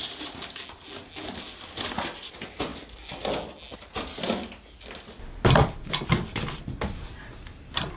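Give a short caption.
Plastic mailer parcels crinkling as they are handled, with irregular knocks and thuds from packages being moved.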